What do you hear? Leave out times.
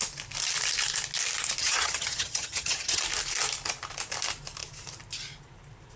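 Foil trading-card pack being torn open and crinkled by hand, in two spells of crackling.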